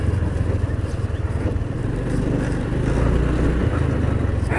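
Scooter engine running at a steady cruise with tyre noise on a rough dirt track, heard from the rider's position. A brief louder rush of noise comes near the end.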